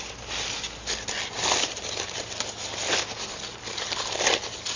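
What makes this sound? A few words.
sheet rustling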